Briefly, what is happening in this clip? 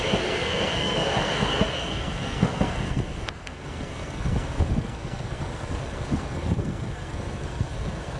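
Class 450 Desiro electric multiple unit running over a level crossing.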